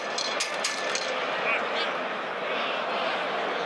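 Football stadium pitch ambience: a steady wash of crowd and pitch noise with indistinct voices, and a quick run of sharp clicks in the first second or so.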